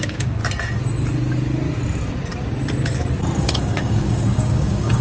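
Steady hum of street traffic and an idling engine, with several sharp metallic clinks from aluminium pot lids and tongs against the cooking pots.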